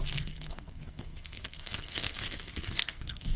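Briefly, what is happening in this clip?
Plastic candy packaging crinkling and crackling in rapid irregular bursts as the bag is handled and folded.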